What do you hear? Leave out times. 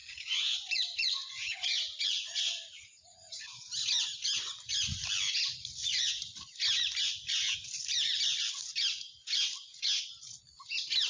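Birds chirping and chattering loudly close by: a dense run of rapid, high-pitched calls.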